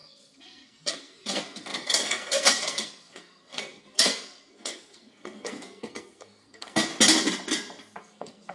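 Metal pans clanking and clattering against each other as they are pulled out of a wooden drawer, in a run of irregular knocks, with the loudest clatter about seven seconds in as a metal pan lands on the wooden floor.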